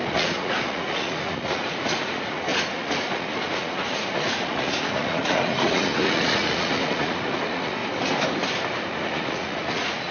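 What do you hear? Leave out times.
Freight train of open box wagons rolling steadily past, its steel wheels clicking over the rail joints.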